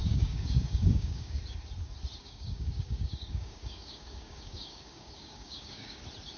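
Gusty wind buffeting the microphone in low, uneven rumbles, strongest in the first second and again around three seconds in, then easing off. Small birds chirp high and repeatedly throughout.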